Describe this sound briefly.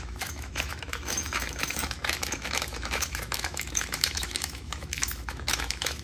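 Thin clear plastic parts bag crinkling as it is handled and opened to take out small metal gears.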